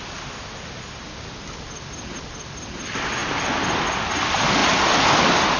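Surf washing on a shore with wind, a rushing noise that swells about two and a half seconds in and eases off slightly near the end.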